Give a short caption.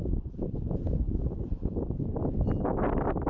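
Turf and soil rustling and thudding as a dug turf plug is pressed back into its hole by hand and trodden down with a boot, with wind buffeting the microphone.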